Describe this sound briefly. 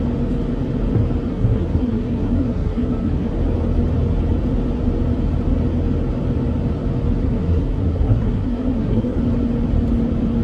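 Road noise inside a moving car's cabin.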